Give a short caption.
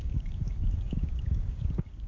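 Rain falling on a still pond's surface, with many individual drops plopping close by over a steady low wash.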